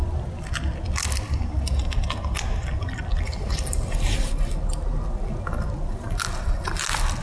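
A dog gnawing dried duck bones: scattered sharp crunches and cracks as its teeth bite through the bone, coming closer together and louder near the end.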